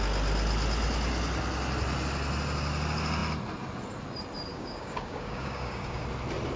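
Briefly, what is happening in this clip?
Tram running on rails with a steady rolling rumble and rail clatter.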